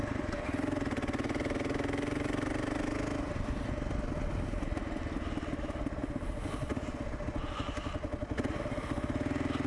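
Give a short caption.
Kawasaki KLR650's single-cylinder four-stroke engine, fitted with a Lexx MX aftermarket exhaust, running under way on a dirt track.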